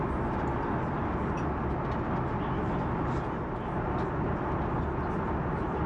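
Steady cabin noise of an Airbus A330-900neo airliner in flight: an even rush of airflow and engine noise, with a few faint small clicks over it.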